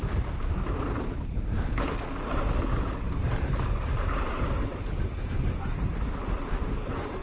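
Wind buffeting the microphone as a mountain bike rolls fast down a dirt trail, a steady rushing noise with a brief clack about two seconds in.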